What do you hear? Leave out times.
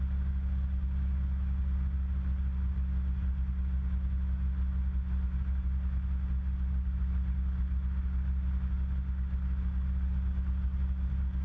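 Small hovercraft's engine and fan running at a steady cruise, an even loud drone heard on board with no change in pitch.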